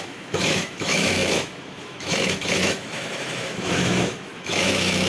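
Industrial sewing machine stitching a nylon school bag, run in about six short bursts and stopped between them as the fabric is guided and turned.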